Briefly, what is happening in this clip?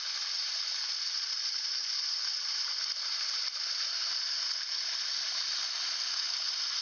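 Spring water trickling and splashing over rocks, a steady hiss.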